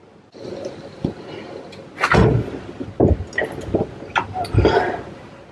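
Soapy water splashing and sloshing in a stainless steel kitchen sink as a cat is lowered into it and handled. It starts about half a second in, with several sharp splashes, the loudest about two seconds in.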